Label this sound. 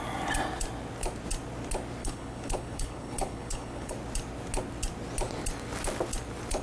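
brake caliper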